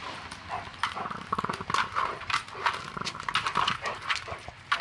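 Dog playing with a large ball on a concrete patio: a quick, irregular run of knocks and scuffs as it noses and bats the ball around, with a brief rapid rattle of pulses about one and a half seconds in.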